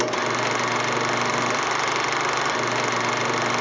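A steady whirring noise with a faint hum in it. It starts with a click and begins to fade out at the end.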